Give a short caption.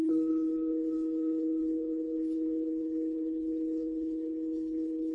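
Several crystal singing bowls ringing together in long, overlapping tones that pulse and swell slowly.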